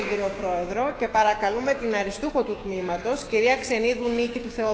Philological Oath. Aristoteles University Thessaloniki - Aristoteles University Thessaloniki
Philological oath at the capping of the Italian language & philology faculty at the Aristoteles University Thessaloniki